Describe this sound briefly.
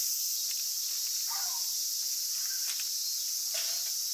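A loud, unbroken shrill chorus of insects, with a dog barking several times at intervals.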